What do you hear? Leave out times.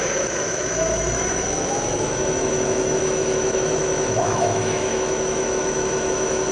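CNC wood lathe's spindle starting up.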